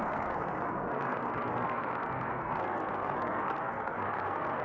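Jet fighters flying past in close formation: a loud, steady rush of jet engine noise.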